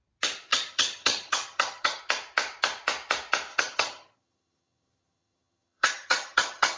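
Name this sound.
knocking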